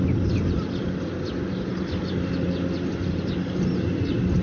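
Kubota M6040SU tractors' four-cylinder diesel engines running steadily under load, hauling a trailer of rice sacks through mud, a little louder near the end. Many short high chirps sound over the engine noise.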